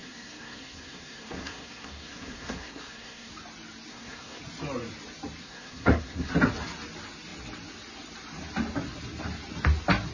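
Water splashing and sloshing in a large aquarium as a person reaches in after a tarpon, with several louder splashes in the second half. A steady hiss of running water from a hose sits underneath.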